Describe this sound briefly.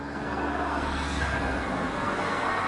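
Boeing 737-800's CFM56 jet engines rumbling as the airliner rolls along the runway after landing.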